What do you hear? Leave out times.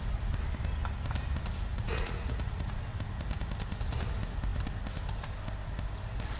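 Scattered computer mouse clicks over a steady low electrical hum from the recording microphone.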